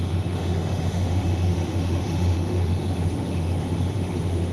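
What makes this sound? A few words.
engine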